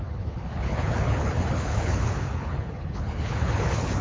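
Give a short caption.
Wind buffeting the microphone in gusts over the steady rumble of a freight train of autorack cars rolling past.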